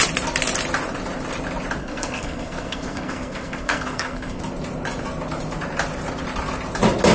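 A tower crane's hoist lowers a steel lattice mast section. A faint steady hum runs throughout, with scattered light knocks, the loudest near the end.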